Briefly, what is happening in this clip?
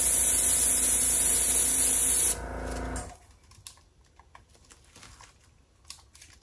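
Air blower with a small nozzle hissing in two long blasts, blowing wet acrylic paint outward to pull the petal lines of a flower.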